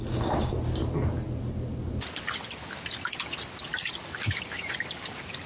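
A beagle snuffling and rustling with its nose pushed into a fleece blanket in its dog bed. A little over two seconds in, this cuts to scattered small wet clicks and drips from shallow muddy water.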